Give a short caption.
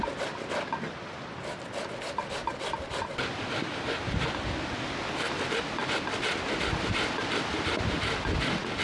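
Kitchen knife chopping green chili peppers and tomatoes on a wooden cutting board, quick repeated strokes with a short pause.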